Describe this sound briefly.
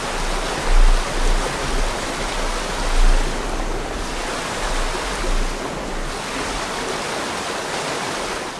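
Forest stream rushing over rocks in small cascades, a steady, full rush of water.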